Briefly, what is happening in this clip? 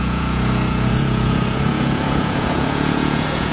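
Motorcycle engine running while riding, its pitch rising and falling gently as the speed changes.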